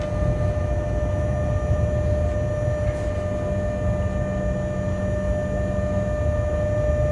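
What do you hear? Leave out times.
Freight locomotive cab noise while running.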